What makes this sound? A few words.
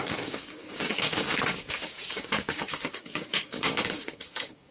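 paper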